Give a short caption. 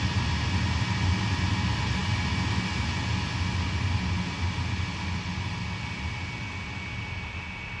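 Ilyushin Il-76TD's Soloviev D-30KP-2 turbofan engines running on the ground during start-up.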